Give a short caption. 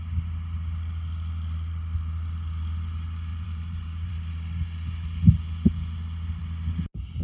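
John Deere 4955 tractor's six-cylinder diesel engine running steadily under load as it pulls a 30 ft air drill, heard from across the field with a steady whine over the engine hum.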